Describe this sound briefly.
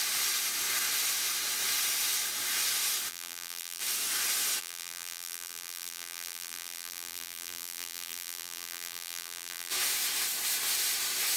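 Plasma cutter cutting through a stainless-steel dishwasher panel: a loud, steady hiss from the arc and air.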